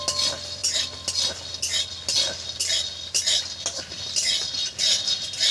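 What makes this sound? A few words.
spatula stirring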